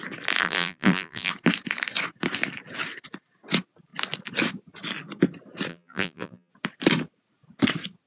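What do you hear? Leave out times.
Slime being squeezed, poked and pressed flat by hand, giving a run of irregular sticky clicks and crackling pops with short pauses between them.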